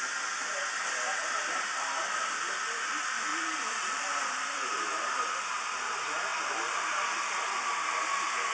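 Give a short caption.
A loud steady hiss with a faint tone that slowly falls in pitch.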